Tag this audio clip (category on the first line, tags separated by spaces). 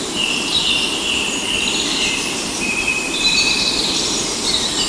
Soundscapes > Nature
alice-holt-forest data-to-sound Dendrophone field-recording modified-soundscape natural-soundscape nature phenological-recording sound-installation weather-data